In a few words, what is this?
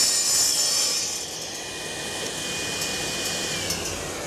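table saw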